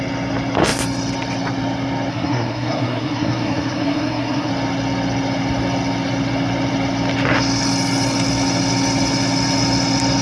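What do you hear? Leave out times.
Landini tractor's diesel engine running steadily under load as it tills a field, growing gradually louder as it comes closer.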